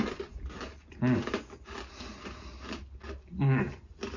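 A man chewing a crunchy banana bread biscotti, with soft crunching and clicks, and two loud drawn-out "mmm" sounds of enjoyment, one about a second in and one near the end.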